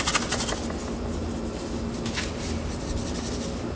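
Paintbrush scratching paint across a painted panel: a quick run of short strokes at the start and another brief stroke about two seconds in, over a low steady hum.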